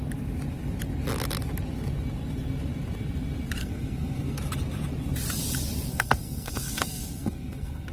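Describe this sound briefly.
Clicks and plastic rattles from handling the USB/auxiliary audio receptacle module and its wiring connector in the center console, over a steady low rumble.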